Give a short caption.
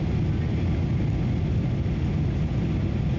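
Steady low cabin noise inside a Boeing 777-300ER: its GE90-115B engines and the airflow over the fuselage, heard as a constant rumble through the cabin.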